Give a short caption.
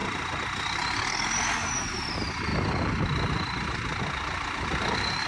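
Farm tractor engine running.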